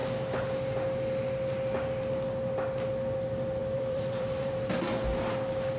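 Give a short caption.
A steady humming tone of unchanging pitch runs throughout. A few soft knocks and rustles of someone getting up off a leather couch and moving toward the camera sit beneath it.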